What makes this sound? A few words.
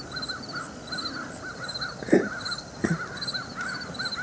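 crow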